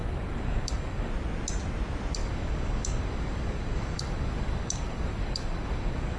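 Computer mouse button clicking about ten times at an even pace, roughly one click every three-quarters of a second, each click placing a point of a mask outline.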